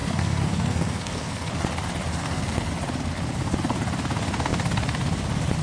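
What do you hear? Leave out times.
MH-60S Seahawk helicopter running close by as it hovers over a ship's flight deck.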